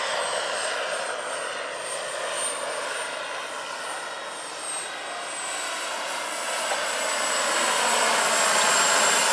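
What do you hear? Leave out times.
Turbine engine and rotors of a large, roughly 1/5-scale radio-controlled Bell 412 helicopter in flight: a rushing noise with a thin, high, steady whine.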